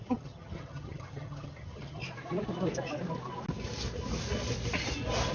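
Thin plastic produce bag rustling and crinkling as onions are picked into it, louder in the second half, with faint voices and a low steady hum in the background.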